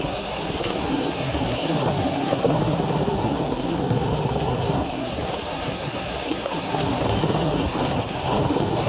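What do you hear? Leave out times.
Helicopter hovering overhead while lifting a load on a long line: steady rotor and engine noise, swelling and easing slightly.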